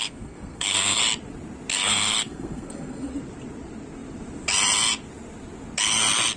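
Green parakeet screeching five times, each a harsh, loud call of about half a second. Three come about a second apart, then after a pause of about two seconds two more follow. These are the cries of an angry parrot.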